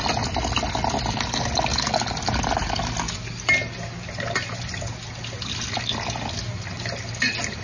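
Water running from a hose into a metal bowl while goat intestines are rinsed and handled in it: a steady splashing that turns quieter about halfway through, with a couple of sharp knocks.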